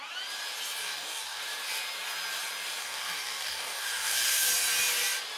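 Skilsaw 7-1/4 in. cordless worm-drive circular saw spinning up, cross-cutting an old 2x10 plank with a steady motor whine under the noise of the blade in the wood, loudest about four and a half seconds in as it finishes the cut. The motor then winds down near the end.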